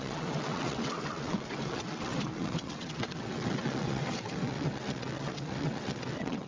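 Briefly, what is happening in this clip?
Tornado winds and driving rain rushing against a building.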